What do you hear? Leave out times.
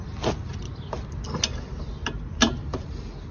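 Hand socket ratchet clicking as brake caliper bolts are tightened.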